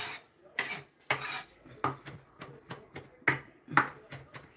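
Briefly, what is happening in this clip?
Large kitchen knife chopping fresh parsley finely on a wooden cutting board.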